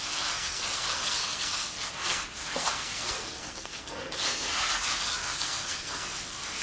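Sponge float scrubbing over a fresh cement parge coat, knocking down the rough high spots to smooth the finish. It makes a steady wet rubbing hiss that eases off a little in the middle and picks up again about four seconds in.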